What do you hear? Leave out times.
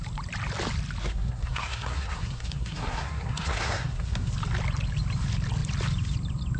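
Water sloshing and splashing irregularly as a person wades through shallow lake water, over a steady low rumble.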